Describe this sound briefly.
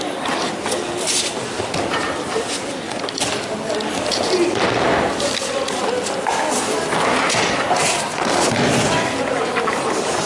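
Aikido partner taking repeated breakfalls on tatami mats during throws: several body thumps on the mats.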